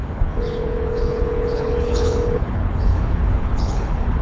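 A mobile phone on speaker plays a single two-second ringback tone, the steady North American ring of an outgoing call waiting to be answered. Small birds chirp repeatedly throughout, over a low rumble.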